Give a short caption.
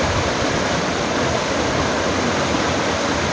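Muhuri river floodwater rushing through a breach in its embankment: a steady, unbroken wash of turbulent water.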